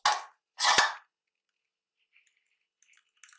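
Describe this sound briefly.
Steel kitchen utensils clattering.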